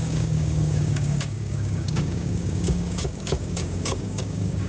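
Cleaver chopping on a chopping block: a quick run of sharp knocks, about three a second, starting about one and a half seconds in. Under it is a steady low engine-like hum.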